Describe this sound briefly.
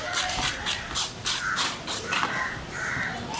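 Knife scraping scales off a golden pomfret in quick repeated strokes, making a rapid series of rasping clicks. Crows cawing in short calls are heard throughout.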